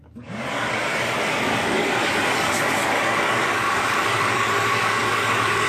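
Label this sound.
air blower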